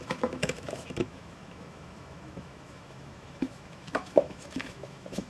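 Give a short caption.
Kittens scrambling in and around a cardboard box: many small knocks, scratches and scrapes of claws and paws on the cardboard and the wooden floor.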